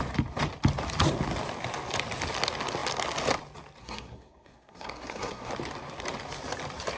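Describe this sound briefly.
White paper wrapping of a takeaway fish and chips parcel crinkling and rustling as it is unfolded and pulled open by hand, on and off with a couple of short pauses.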